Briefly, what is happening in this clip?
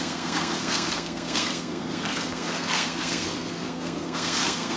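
Paper towel and a paper coupon rustling and crinkling in repeated short bursts as a white pet bird shreds them with its beak, over a steady low hum.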